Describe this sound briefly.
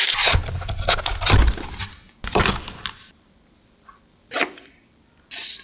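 Phone packaging being unwrapped.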